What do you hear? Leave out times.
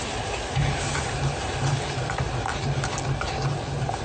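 Butter melting in simmering hot sauce in a metal saucepan, giving small scattered pops and crackles.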